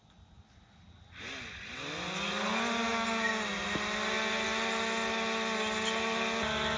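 Small quadcopter drone's propellers spinning up about a second in as it is launched from the hand. The rising whine levels off into a steady hum while it hovers.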